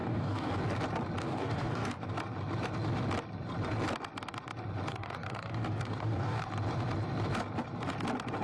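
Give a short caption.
Riding noise from a bicycle rolling downhill on a leaf-strewn dirt trail: a loud, constant low rumble of wind and tyre noise on the camera's microphone, broken by frequent irregular knocks and rattles as the bike goes over bumps.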